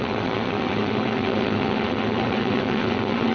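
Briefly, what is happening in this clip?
Paper cup printing machine running steadily, an even mechanical whir with a constant low hum as the paper web feeds through its rollers.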